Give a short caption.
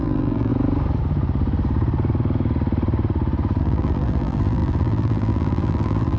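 Motorcycle engine running steadily while being ridden, over a dense low rumble.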